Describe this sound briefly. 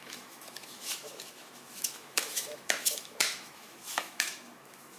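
A deck of tarot cards being shuffled by hand: irregular sharp snaps and flicks of the cards, about a dozen, with soft rustling between.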